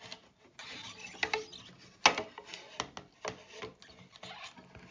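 Manual can opener being cranked on a tin can: irregular metal clicks and short scrapes as the turning key is wound, with one sharp loud click a little over one and a half seconds in.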